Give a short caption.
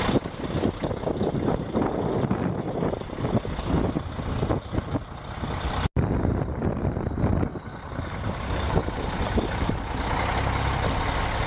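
A 2006 Freightliner Columbia semi truck's Mercedes-Benz OM 460 LA six-cylinder diesel running.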